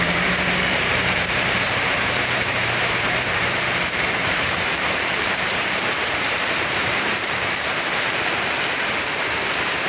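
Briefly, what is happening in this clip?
Heavy rain falling steadily on a wet asphalt street.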